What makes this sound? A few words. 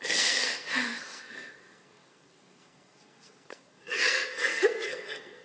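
laughter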